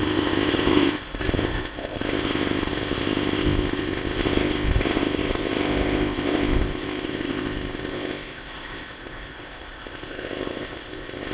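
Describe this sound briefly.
Dirt bike engine running, its revs rising and falling with the throttle.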